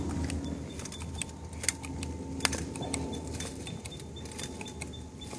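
Hydraulic pull-tester rig loading a fire-damaged, Megapoxy-glued climbing bolt in sandstone, past about 16 kilonewtons. Scattered sharp metallic clicks and ticks come from the hand pump, chain and bolt under load, with a couple of louder clicks around one and a half and two and a half seconds in.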